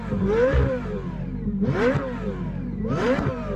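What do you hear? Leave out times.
Ferrari F430 Spider's V8 through a Fi Exhaust valvetronic cat-back, free-revved at a standstill: four quick throttle blips whose pitch rises and falls back to idle between them.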